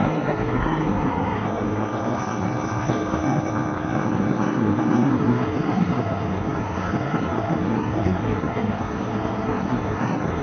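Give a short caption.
Steady city road traffic: a continuous rush of passing cars and engines.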